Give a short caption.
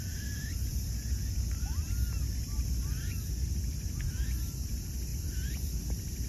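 Outdoor insect chorus: a steady high trilling hiss of insects.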